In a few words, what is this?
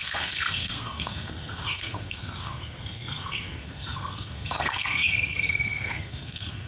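water splashing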